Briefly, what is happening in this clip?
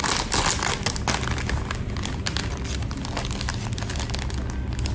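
Crinkling and tearing of a Pocky snack box and its plastic wrapper being opened by hand.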